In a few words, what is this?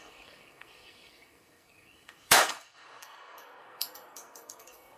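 pistol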